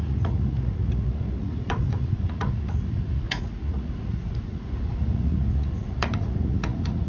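Scattered sharp clicks and light taps, about eight of them and irregularly spaced, over a low rumble: small handling noises.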